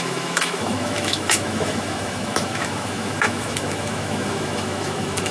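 A handful of sharp clicks and taps from small cosmetic containers and caps being handled, the loudest about three seconds in, over a steady low room hum.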